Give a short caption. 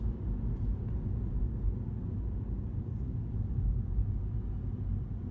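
Steady low road and tyre rumble heard inside the cabin of a moving Tesla, an electric car with no engine note.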